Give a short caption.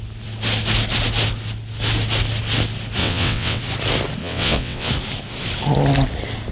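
Fishing reel being cranked quickly, a run of irregular clicks, as a hooked bass is wound up on a metal jig from deep water.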